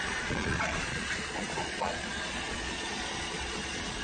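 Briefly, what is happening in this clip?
Handheld shower spraying a steady stream of water onto a malamute's thick wet coat in a bathtub, with a couple of brief knocks.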